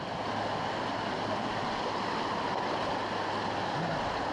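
Shallow river flowing over rocks, a steady wash of rushing water.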